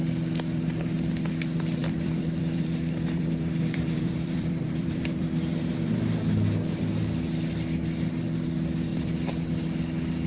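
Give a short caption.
A steady low electrical hum from repair equipment, with scattered small clicks and light scraping of hand tools working on an iPhone X's back glass.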